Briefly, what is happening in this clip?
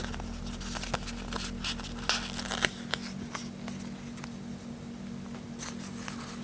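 A clear plastic sticker sheet crinkling and ticking as a sticker is peeled off it.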